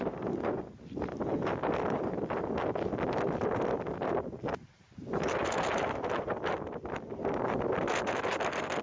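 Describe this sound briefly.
Wind buffeting the microphone in gusts: a loud, rough rumble that rises and falls.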